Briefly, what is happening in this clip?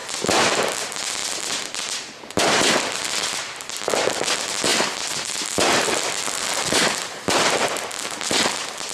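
Super Crackling Rainbow miniature fireworks cake firing its shots in quick succession, each one bursting into a dense crackle.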